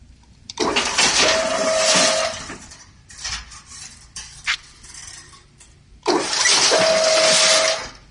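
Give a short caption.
Semi-automatic crimped wire mesh weaving machine running through its weaving cycle.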